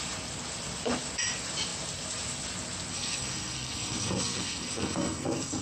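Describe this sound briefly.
Pineapple, bell pepper and scallion in barbecue sauce sizzling in a pot while being stirred.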